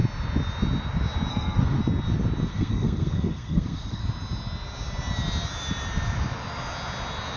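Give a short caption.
Radio-controlled model biplane flying overhead.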